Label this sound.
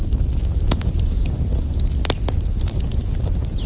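room ambience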